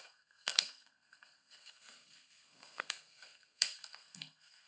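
Thin clear plastic cup crackling and clicking in the hands as fabric sock loops are woven onto its cut strips: a few sharp clicks with soft rustling between, the loudest about three-quarters of a second in and again nearly four seconds in.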